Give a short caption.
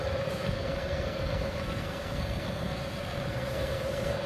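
John Deere 2038R compact tractor's three-cylinder diesel running under load while its backhoe digs out a pond bank. A steady whine swells and eases several times as the boom and bucket are worked.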